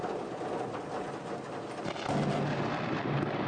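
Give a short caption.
Heavy rain pouring down, a dense steady hiss with fine crackle.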